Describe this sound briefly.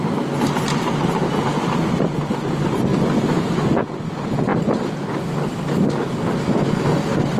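Tracked lifeboat launch tractor running as it tows the lifeboat on its carriage.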